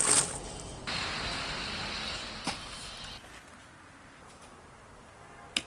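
Dry mortar powder pouring from a bag into a plastic bucket with a hissing rush, then a trowel scraping through wet mortar in the bucket, with two sharp knocks, one about two and a half seconds in and one near the end.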